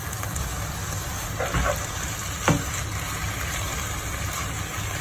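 Sliced beef sizzling in a frying pan, in its juices with fish sauce and pla ra added, as it is stir-fried with a wooden spatula until cooked. Two light knocks come about one and a half and two and a half seconds in.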